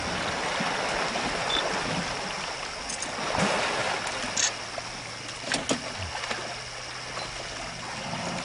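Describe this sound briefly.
African elephants swimming, water sloshing and splashing faintly, with a few brief louder splashes spread through the stretch.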